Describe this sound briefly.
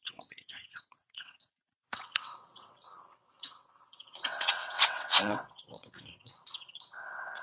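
Baby macaques making repeated short, high squeaks and cries, with a brief near-silent gap early on and louder stretches later in the clip.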